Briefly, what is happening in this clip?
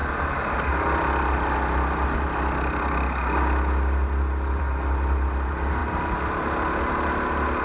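Go-kart engine heard from a camera mounted on the kart, running continuously with its pitch rising and falling as the driver accelerates and lifts through the corners, over a steady low rumble from wind and vibration.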